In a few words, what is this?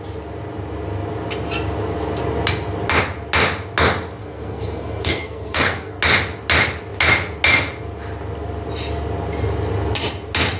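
hammer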